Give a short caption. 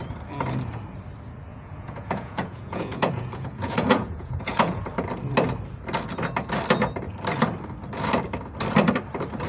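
Hand ratchet and socket tightening the mounting bolts of a pickup's side step bar.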